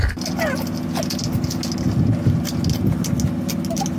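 Light plastic clicks and taps as the blade lock cap is twisted onto the electric fan's hub, over a steady low hum.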